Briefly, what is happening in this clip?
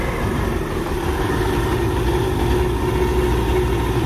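Johnson 40 hp VRO loop-charged two-stroke outboard, cowling off, running steadily at idle. It is being run to test a newly installed thermostat.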